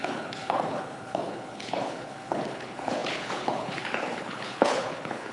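Footsteps of two people walking at an even pace on a hard floor, about two steps a second. Under them the ring of a struck bell dies away in the first half.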